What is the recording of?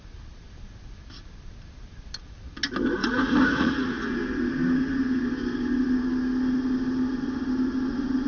CPU Motor
This is the recording of my CPU running through Korg 300 Contact microphone.
recording, korgcm300, contactmic